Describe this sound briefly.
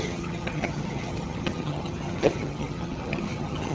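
Close-up eating sounds of chewing and tearing meat off a glazed pork rib, with a few sharp smacks or clicks scattered through, over a steady low hum.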